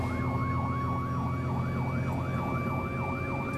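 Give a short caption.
Fire engine siren heard from inside the cab, winding up and wailing slowly up and down, broken by three long steady air-horn blasts.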